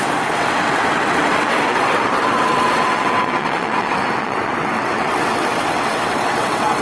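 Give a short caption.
Diesel engine of a Spartan ER MetroStar fire engine running steadily.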